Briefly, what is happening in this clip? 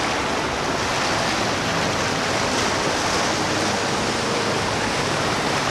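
Steady rushing of churning, breaking water in a fast inlet current stirred by boat wakes.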